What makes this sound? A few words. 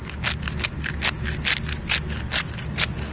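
pepper grinder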